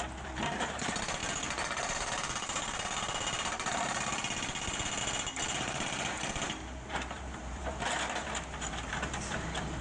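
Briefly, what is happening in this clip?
Hydraulic breaker on a Komatsu PC78US excavator hammering rapidly into asphalt road surface. It stops briefly a few times as the chisel is repositioned, leaving the excavator's diesel engine humming alone.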